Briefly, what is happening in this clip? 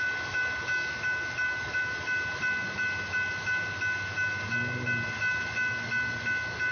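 Grade-crossing warning bell ringing on and on in a quick regular beat.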